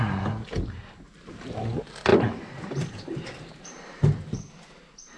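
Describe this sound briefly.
Knocks, bumps and scrapes of a large arapaima being handled and laid along a measuring board on an aluminium boat's checker-plate deck.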